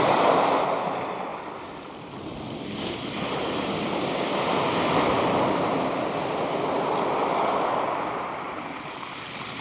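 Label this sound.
waves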